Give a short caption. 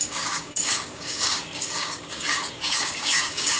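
Fingers working a wet flour-and-water batter in a plastic bowl.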